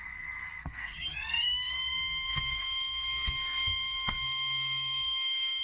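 Robot drive motors whine and rumble as the robot runs up against the target box. About a second in, an alarm siren starts, rising quickly in pitch and then holding one steady high tone, with several knocks over it. The siren signals that the robot has reached the goal.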